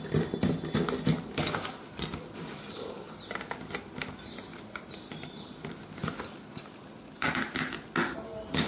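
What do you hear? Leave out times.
Irregular clicks and taps of hands working with a small screwdriver on a plastic extension board's brass terminal screws and wires.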